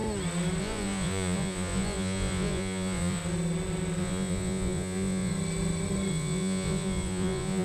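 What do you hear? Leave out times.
DJI Phantom quadcopter hovering low.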